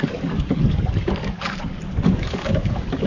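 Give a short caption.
Wind buffeting the microphone in uneven gusts, over water slapping and knocking against a small outrigger fishing boat at sea, with scattered short knocks.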